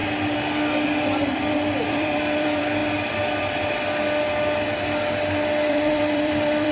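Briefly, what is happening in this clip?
CNC router spindle running with a steady high whine as its bit carves a relief pattern into a solid wood wardrobe door panel, with the hiss of wood being cut. The lower part of the whine fades for stretches and comes back as the cut changes.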